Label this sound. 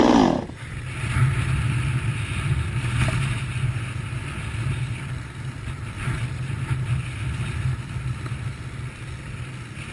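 chainsaw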